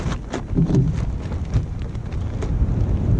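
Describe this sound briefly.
Wind buffeting the microphone as a steady low rumble, with a few faint clicks scattered through it.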